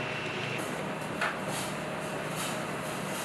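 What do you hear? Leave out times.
Busy restaurant kitchen ambience: a steady hum of kitchen equipment.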